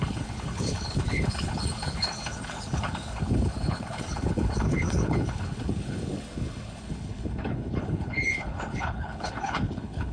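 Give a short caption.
Sumitomo SH130-5 hydraulic excavator's diesel engine running as it works through brush, with irregular knocks and crunching thumps throughout.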